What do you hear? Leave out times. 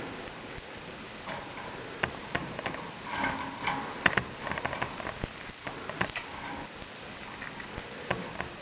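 Irregular light clicks and taps of a budgerigar chick's beak pecking at a hard plastic ball with holes.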